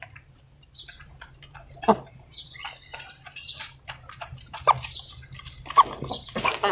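Chickens foraging on gravel: faint scattered ticks of pecking and scratching, with a few short clucks in the second half.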